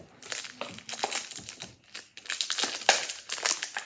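Foil wrapper of a Pokémon booster pack crinkling and tearing as it is pulled open by hand, in a string of irregular crackles that are loudest about three seconds in. The pack is stubborn and hard to open.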